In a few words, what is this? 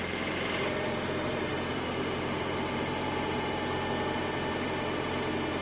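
excavator engine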